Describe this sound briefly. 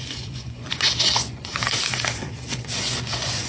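A sheet of white paper being folded and creased by hand on a desk: irregular rustling and crinkling as it is slid, pressed and smoothed flat. A few louder rustles come in the latter part.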